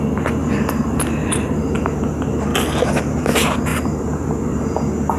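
Handling noise from a handheld camera: scattered soft clicks and brief rustles over a steady low room hum.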